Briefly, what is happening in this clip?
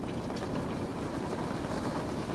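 Steady rain falling, an even hiss with many small scattered drop taps.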